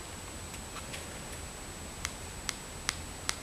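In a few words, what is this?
remote control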